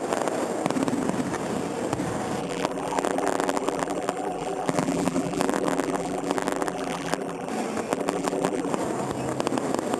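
Aerial fireworks bursting in rapid succession: a dense, unbroken crackle of many small reports.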